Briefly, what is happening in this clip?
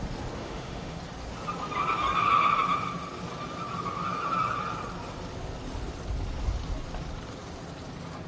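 Steady low engine rumble, as of motors idling nearby.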